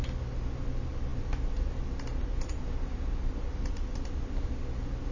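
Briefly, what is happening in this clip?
Scattered sharp clicks from computer input at a desk, about a dozen, some in quick pairs and threes, over a steady low hum.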